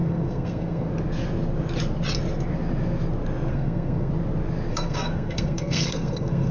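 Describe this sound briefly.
A metal ladle clinking and scraping against a steel serving bowl and brass pot as curry is ladled out: scattered sharp clinks.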